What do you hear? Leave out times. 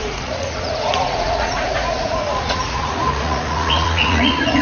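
Several birds calling at once.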